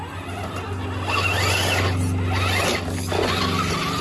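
The brushed electric motor and gear drivetrain of a 1/10-scale HPI Venture Toyota FJ RC rock crawler whining under throttle as it climbs rock, with the tyres scrabbling on the stone. The sound swells from about a second in, with a sharp click near the end.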